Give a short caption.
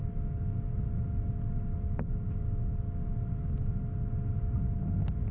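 Boeing 787-9 cabin noise during the climb after takeoff: a steady, loud low rumble of jet engines and airflow heard from inside the cabin. A steady hum runs over the rumble, with a few faint ticks scattered through it.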